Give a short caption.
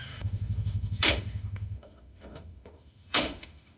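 Hand pop-rivet gun fastening a rain gutter.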